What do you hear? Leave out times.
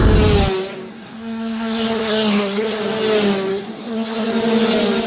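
Racing engines running at high revs, their pitch wavering up and down.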